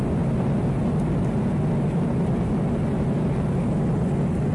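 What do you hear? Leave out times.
Airliner cabin noise heard from a window seat in flight: the jet engines and rushing airflow make a loud, steady, low rumble.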